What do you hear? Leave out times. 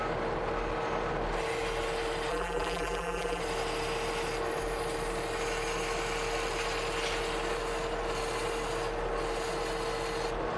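Skid steer running steadily with an engine and hydraulic hum.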